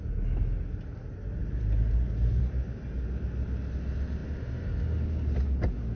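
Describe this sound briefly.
A car driving along a narrow road: a steady low engine and road rumble that rises and falls a little.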